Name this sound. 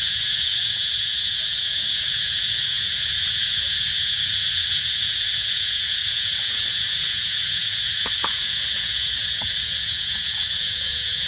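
insects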